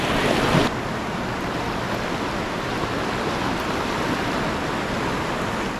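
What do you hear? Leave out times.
River rapids rushing, a steady whitewater hiss.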